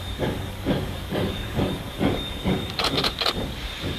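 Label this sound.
steam locomotive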